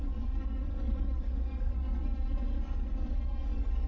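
A steady, loud, engine-like rumbling drone with a buzzy hum layered over it, unchanging throughout.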